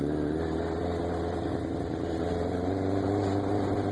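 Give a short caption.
Piranha buggy's engine running as it drives.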